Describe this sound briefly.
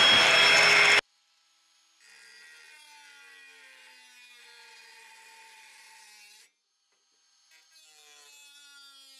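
Ridgid angle grinder with a cut-off wheel running loudly.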